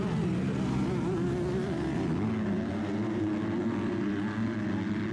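Motocross dirt bike engines racing on a dirt track. Several engines buzz at once, their pitch rising and falling as the riders work the throttle through the turns.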